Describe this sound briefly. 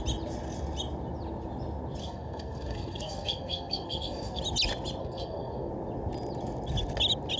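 House finches feeding on sunflower seed in a platform feeder.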